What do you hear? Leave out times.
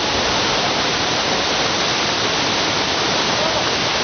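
The steady rushing of the 22 m Pliva waterfall, falling water crashing into the pool below, unbroken and even in level.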